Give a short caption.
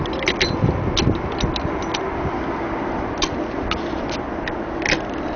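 Irregular sharp metallic clicks and clinks as the hand-crank attachment of a Singer 66K sewing machine is handled against its handwheel. The clicks are unevenly spaced.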